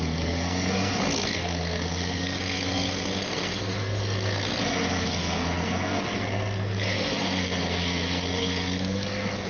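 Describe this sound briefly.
Vermeer 502 stump grinder's engine running at high throttle while its cutter wheel grinds into a tree stump, over a rough noise of wood being chewed.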